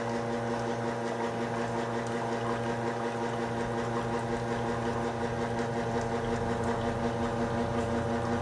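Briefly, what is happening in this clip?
Brasilia Portofino single-group espresso machine running its pump with a steady hum while it pushes water through the group head.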